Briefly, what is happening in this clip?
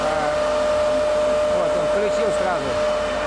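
Rotary hay cutter with an 11 kW motor running at full speed: a loud, steady high whine from the spinning knife rotor.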